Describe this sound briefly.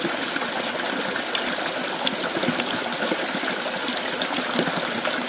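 Steady running water trickling, like a small stream.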